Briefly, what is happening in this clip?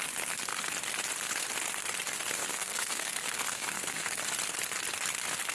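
Graupel falling thickly onto pond water, dead reeds and ground.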